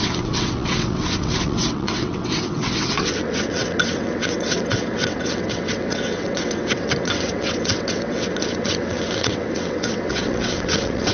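Silicone spatula stirring and scraping milk-moistened crushed biscuit crumbs around a bowl: a faint, irregular run of quick rasping strokes.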